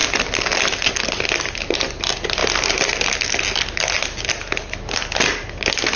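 Foil blind-box bag crinkling as it is handled and torn open at the top: a dense, irregular run of crackles.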